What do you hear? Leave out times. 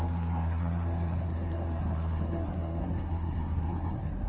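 Unimog 419's diesel engine running steadily as the truck drives across the slickrock.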